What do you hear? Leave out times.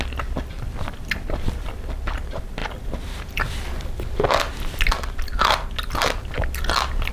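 A person chewing mouthfuls of crunchy soybean sprouts and seafood from a spicy braised seafood dish.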